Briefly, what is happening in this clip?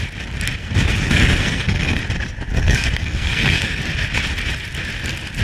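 Strong gusting mountain wind buffeting the camera microphone, with the hiss of wind-driven snow.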